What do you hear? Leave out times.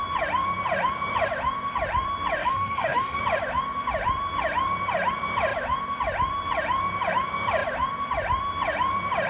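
PowerCall police siren sounding a rapid yelp.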